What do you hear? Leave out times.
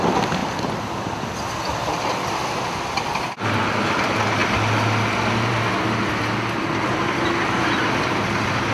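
Road traffic going by steadily, with wind noise on the microphone.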